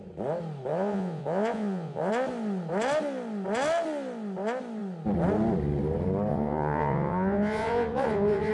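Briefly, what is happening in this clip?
2022 Kawasaki Z900 SE's inline-four engine through an aftermarket full exhaust system.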